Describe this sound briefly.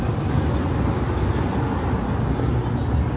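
City street traffic: a steady low rumble of engines idling and moving through an intersection.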